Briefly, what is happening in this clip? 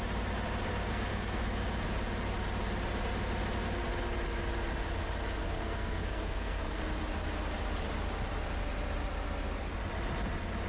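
Honda Africa Twin CRF1100L's parallel-twin engine running steadily under way, heard from on the bike, with a constant rush of wind and road noise.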